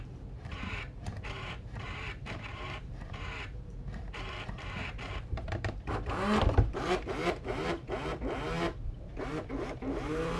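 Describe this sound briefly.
A small electric motor spinning up and down in short bursts.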